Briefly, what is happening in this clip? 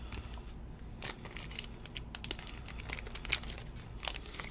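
Glossy trading cards being handled and slid off a stack.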